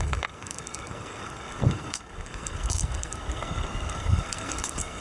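Wood fire burning down to coals, crackling with a handful of sharp pops spread through, the loudest about two seconds in.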